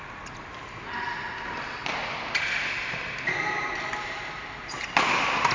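Badminton being played: sharp pings of rackets striking the shuttlecock and the players' footwork on the court, with faint voices. The sound gets suddenly louder about four and a half seconds in, as the rally picks up.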